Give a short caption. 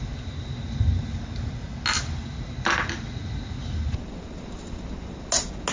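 Scattered light clicks of tweezers, a hobby tool and small model-kit parts being handled and set down on a cutting mat, about six in all.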